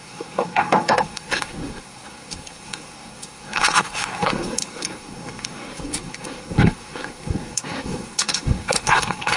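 Light metal-on-metal taps on a stuck connecting-rod cap of a VAZ 2111 engine, in short runs of several quick taps with one harder knock about six and a half seconds in and a denser run near the end. The cap is being tapped to break it loose from its seat and does not yet move.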